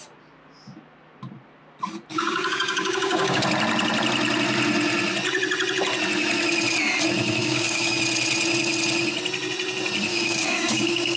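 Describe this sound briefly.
Power drill boring a hole into a palo santo pen blank clamped in a drilling jig.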